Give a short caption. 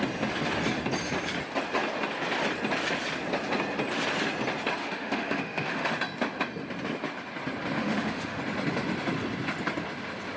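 Passenger coaches of a diesel-hauled train rolling past, their wheels clattering steadily over rail joints and points.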